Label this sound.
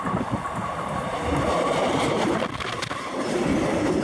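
freight train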